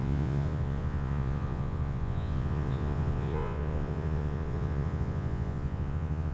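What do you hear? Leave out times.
Steady low rumble of a vehicle driving through city traffic.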